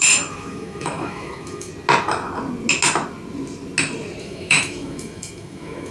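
Metal spoon clinking against a ceramic mug as milk foam is spooned onto a cappuccino: about nine irregular clinks with a short ring, the loudest under half a second in.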